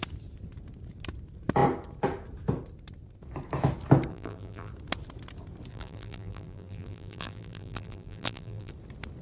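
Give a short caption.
Paper and plastic packaging of MacBook Pro accessories being handled and unwrapped.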